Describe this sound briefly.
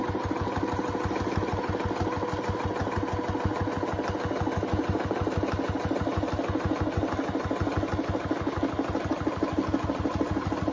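Domestic sewing machine stitching in free-motion quilting: a rapid, even run of needle strokes.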